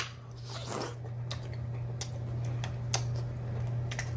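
Close-miked crunching of a pickle spear being chewed: about six sharp, irregular crunches over a steady low hum.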